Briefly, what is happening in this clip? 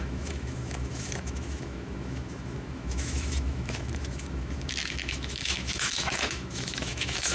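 Paper and card packaging handled and pulled open, rustling in several short bursts.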